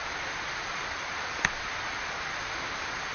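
Steady hiss of the recording's background noise, with one faint click about one and a half seconds in.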